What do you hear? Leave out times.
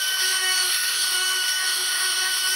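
Old Dremel 370 rotary tool running at a steady high-pitched whine with a small spherical burr carving into a pine knot.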